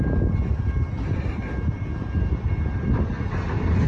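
Empty steel coal hopper cars of a freight train rolling slowly past: a steady low rumble with irregular knocks from the wheels and couplers.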